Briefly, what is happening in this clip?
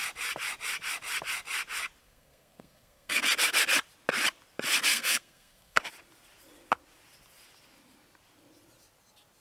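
Hand tools working wood.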